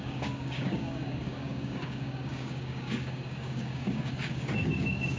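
Steady electrical hum of a train car standing at a station platform, with a few faint clicks. A steady high beep starts near the end.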